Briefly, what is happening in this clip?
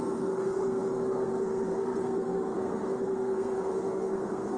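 Rondo Compas HD dough sheeter running empty: its drive turns the conveyor belts and sheeting rollers with a steady whine over a rumble.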